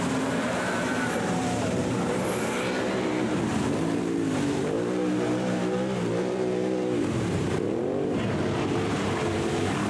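Small off-road engines of side-by-side UTVs and a quad bike revving hard as they plough through deep mud, the engine note swooping up and down again and again.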